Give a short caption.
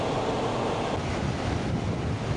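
Wind buffeting the microphone and surf washing in on a beach, with vehicle noise, in a series of abruptly cut clips whose loudness jumps at each cut.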